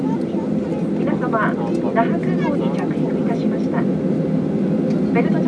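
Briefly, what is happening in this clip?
Steady airliner cabin noise during final approach: the engines and the airflow heard from inside the cabin. Passengers' voices come through now and then.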